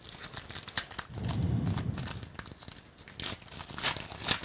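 Wrapper of a baseball card pack being torn open by hand: faint crinkling and tearing, loudest near the end.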